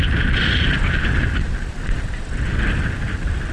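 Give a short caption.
Wind buffeting a handheld camera's microphone while walking on a dirt and gravel mountain trail, with a steady hiss that swells and fades, crunching footsteps, and a few sharp knocks.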